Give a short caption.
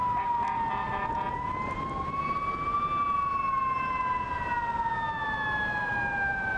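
Federal Q mechanical fire-truck siren repeatedly winding up and coasting down.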